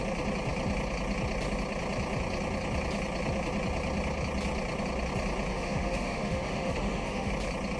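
Engine running steadily, like a diesel tractor's, with rapid even firing pulses. It is most likely an engine sound added over the toy tractor.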